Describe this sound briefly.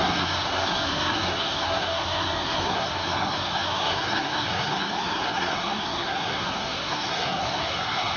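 Airbus H225M Super Cougar twin-turboshaft helicopter hovering low and setting down: a steady rotor thrum over turbine whine.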